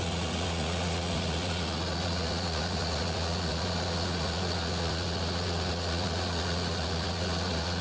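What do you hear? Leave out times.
Steady drone of a Cessna 172's piston engine and propeller in flight, heard inside the cabin with a loud rushing hiss.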